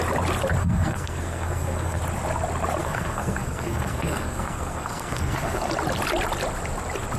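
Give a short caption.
Kayak paddling on a creek.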